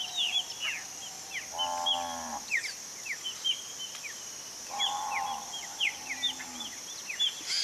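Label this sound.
songbird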